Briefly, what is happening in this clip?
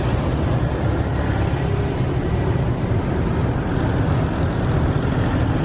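Street traffic: motor vehicles running past, a loud, steady low rumble.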